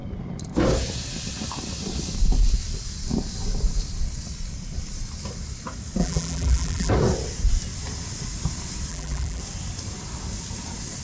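Meat sizzling on a hot grill, a steady hiss that starts suddenly about half a second in as the meat is laid on. A second loud sizzling burst about six and a half seconds in, as another piece goes down.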